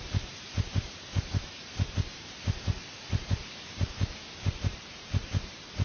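A giraffe's hooves walking in a steady rhythm. The footsteps come as pairs of low, dull thuds about every two-thirds of a second.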